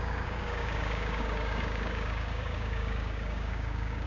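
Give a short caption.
A motor idles steadily.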